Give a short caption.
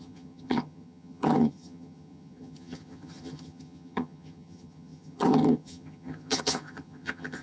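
Squishy and silicone pop-it toys being set down and handled on a tabletop.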